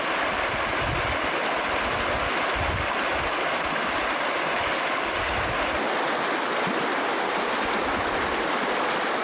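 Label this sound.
river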